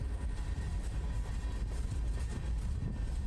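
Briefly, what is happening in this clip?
Freight cars of a long mixed freight train rolling past close by: a steady, loud rumble of steel wheels on rail, with a few faint knocks.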